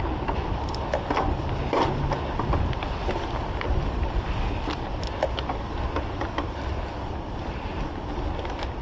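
Mountain bike riding along a dirt trail: a steady rush of tyre and wind noise, broken by short sharp clicks and rattles from the bike over bumps, the loudest a knock about one and a half seconds in.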